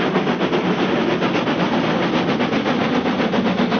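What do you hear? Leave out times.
Lancashire & Yorkshire 0-6-0 saddle tank steam locomotive hauling a passenger train past.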